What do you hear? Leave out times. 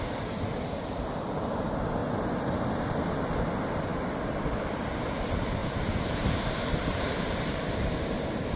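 Sea surf breaking and washing up a sand and shell beach, a continuous wash that swells and eases as the waves come in, with a low rumble of wind on the microphone.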